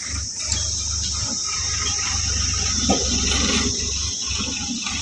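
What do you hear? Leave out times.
Insects chirring steadily in a high, even drone over a low rumble, with a few sharp knocks.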